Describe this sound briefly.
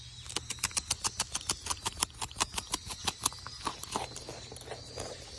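A beaver gnawing a carrot held in its front paws.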